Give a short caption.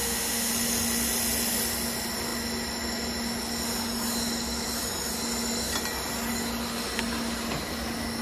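IPG LightWELD XR handheld laser welder with its wire feeder running a continuous-wave weld on a stainless steel exhaust pipe: a steady machine hiss and hum with a few constant whining tones.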